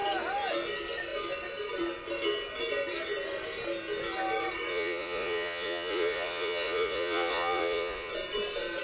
Ascending cows and their farmer. recorded at 2000 meters up the mountain. WLD
Gsteigwiler, Switzerland, 1 August 2009